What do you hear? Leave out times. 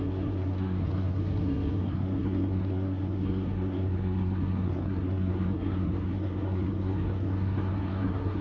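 Harley-Davidson Fat Boy's V-twin engine, heard from the rider's seat while cruising at a steady speed. It makes a loud, low, even drone that holds one pitch throughout, with no revving.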